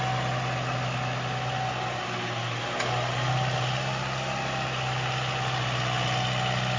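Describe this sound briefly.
Kubota tractor's diesel engine running steadily as it pulls a tine cultivator through dry soil, a constant drone with no change in pace.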